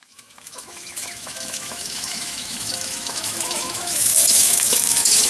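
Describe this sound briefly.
Garlic and green chillies frying in hot oil in a wok, with a loud sizzle.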